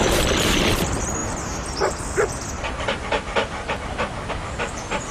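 Dog panting in quick, even breaths, about four or five a second, after a loud rushing noise in the first second.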